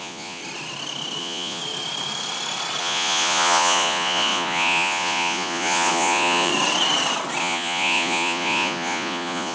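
Brushed electric motor and gears of a GPTOYS Phoenix S915 RC buggy whining as it drives over asphalt, with tyre noise. The whine rises in pitch over the first few seconds, then comes in several shorter throttle bursts, loudest about four and six seconds in.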